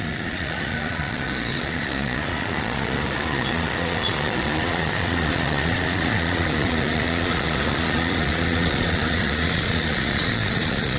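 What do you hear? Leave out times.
Steady road traffic noise.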